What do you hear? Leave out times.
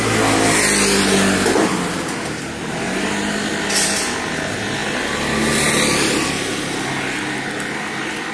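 Motor vehicles passing close by on a street.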